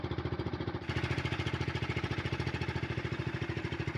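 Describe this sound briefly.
Fishing boat's engine running loud and steady with a rapid, even pulsing, heard from on board.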